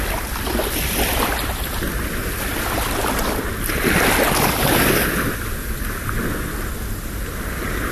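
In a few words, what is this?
ocean waves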